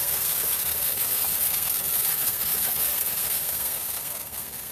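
Steady rushing noise with a low rumble, fading away about four and a half seconds in.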